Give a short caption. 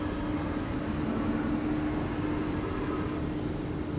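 CNC lathe running with a steady hum and a constant tone, its spindle turning the chuck.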